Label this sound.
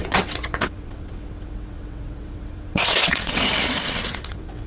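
building bricks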